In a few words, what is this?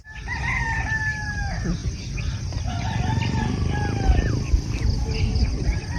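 rooster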